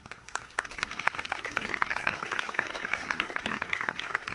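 A small crowd applauding: many hands clapping in a dense, continuous patter.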